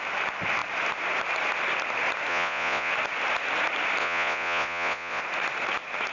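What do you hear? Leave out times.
Audience applauding.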